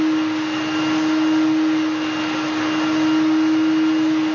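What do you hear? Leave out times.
Vacuum cleaner running with a steady, loud hum while its hose nozzle is drawn over a cat's fur, the level gently swelling and easing as the nozzle moves.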